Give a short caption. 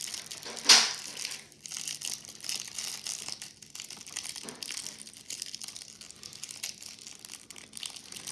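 Clear plastic wrapper crinkling and tearing as a small squishy mochi toy is unwrapped by hand, with sharp crackles throughout.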